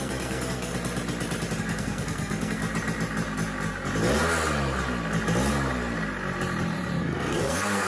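Suzuki Shaolin's single-cylinder two-stroke engine running unevenly at low revs on the choke, then blipped on the throttle about halfway through, the revs rising and falling several times. It will not idle on its own, which the owner puts down to a completely blocked carburettor pilot circuit.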